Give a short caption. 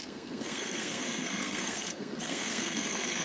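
Wood lathe running with a turning tool or abrasive rubbing against the spinning wood.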